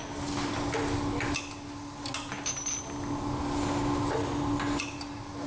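Semi-automatic round-bottle labelling machine at work: a steady hum under irregular sharp clicks and knocks, about one a second, as small bottles are set into the rollers and the hinged roller arm is pressed down to wrap the label.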